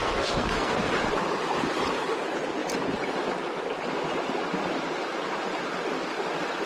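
Creek water running steadily over rocks, a continuous rushing hiss. Two dull knocks come about a second apart at the start.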